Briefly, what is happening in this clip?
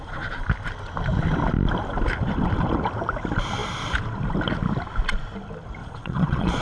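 Scuba diver breathing through a regulator underwater.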